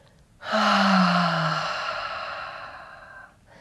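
A woman's long, audible sigh, breathed out after lowering from a long-held bridge pose: it starts about a second in, voiced at first and falling in pitch, then trails off into plain breath over about three seconds.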